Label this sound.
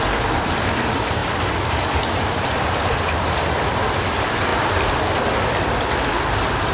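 outdoor ambience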